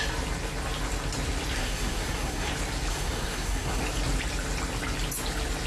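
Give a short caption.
Battered potato slices (aloo pakoras) deep-frying in a wok of hot oil: a steady sizzle with scattered pops and crackles.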